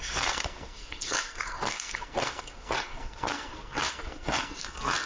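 Close-miked crunching of frozen ice coated in black sesame seeds being chewed in the mouth, in sharp crunches about twice a second.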